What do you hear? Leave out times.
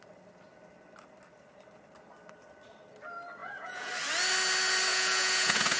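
Cordless drill driving a wood screw into the wooden handle and foot of a home-made soil tamper.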